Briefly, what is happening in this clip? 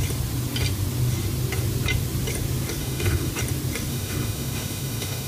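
Light, irregular clicks and ticks from a small hot-air Stirling engine kit's flywheel and wire crank linkage being turned by hand.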